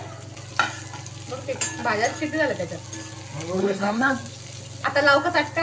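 Vegetables being stir-fried in a nonstick pan: a spatula scrapes and taps against the pan over a light sizzle. Three spells of a wavering, voice-like pitched sound come over it, the loudest near the end.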